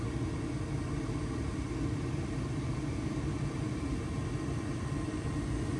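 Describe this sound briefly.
2007 Heil gas furnace running steadily with its three burners lit: an even, unchanging low rumble.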